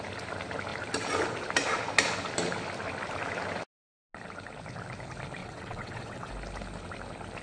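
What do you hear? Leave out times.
Fish and tomato curry simmering in a steel wok while a metal spoon knocks and scrapes against the pan as it stirs.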